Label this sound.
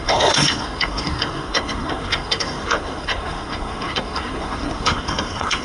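bolt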